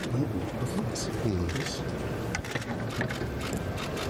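Indistinct men's voices over the steady background chatter of a crowded hall, with a few scattered clicks.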